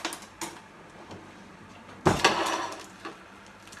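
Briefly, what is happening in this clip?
Kitchen handling sounds: a cardboard box opened and a plastic pack of frozen seafood handled and cut open with a knife over a plate, with scattered clicks and knocks of knife, plate and packaging.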